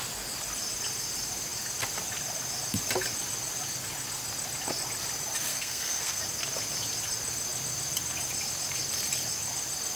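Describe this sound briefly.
Steady high-pitched insect chorus, crickets trilling.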